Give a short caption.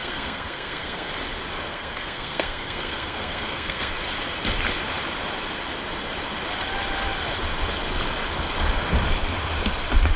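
Rushing whitewater of a river at high flood flow, heard from a kayak running the rapid: a steady roar of churning water.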